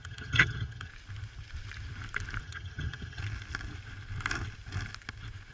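Child's skis sliding and scraping over snow, under a low, uneven wind rumble on the microphone, with one sharp knock a little under half a second in.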